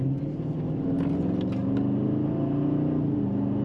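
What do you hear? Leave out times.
Dodge Charger Scat Pack's 392 (6.4-litre HEMI V8) engine driving on a highway, heard from inside the cabin over steady road rumble.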